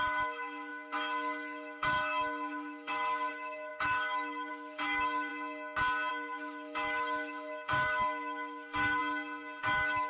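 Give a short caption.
A swinging church bell, the church's middle bell, ringing in full swing, heard close up in the belfry.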